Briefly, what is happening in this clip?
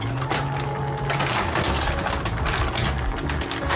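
Frozen green beans being tipped into a soup pot, the pieces clicking and rattling irregularly as they drop.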